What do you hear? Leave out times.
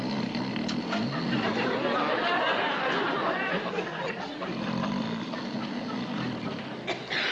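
Railway carriage running sound, a steady rumble and clatter.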